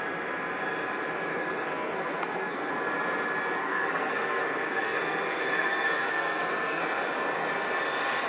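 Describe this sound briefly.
Boeing 757 jet engines running, a steady rushing roar with a whine of several steady tones on top, growing gradually louder.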